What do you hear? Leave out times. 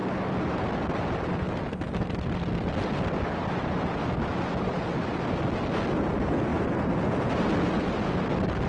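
Speedboat engine droning steadily at speed under heavy wind buffeting on the microphone.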